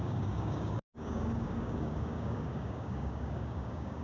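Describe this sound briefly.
Steady road traffic noise, mostly low-pitched.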